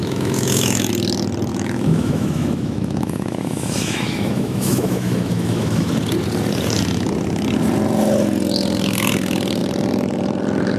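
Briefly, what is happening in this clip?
A procession of motorcycles and trikes riding past one after another, their engines a continuous low drone with the swish of each machine going by.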